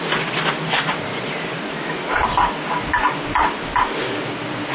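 A few light taps and clicks as a toddler moves about and marks a wall: faint ones in the first second, then about six sharper ones in quick succession around the middle, one louder than the rest, over a steady background hiss.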